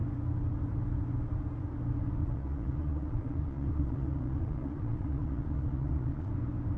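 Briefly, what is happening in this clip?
Brastemp Vantage top-load washing machine spinning its drum: a steady motor hum and rumble with no break or change in pitch.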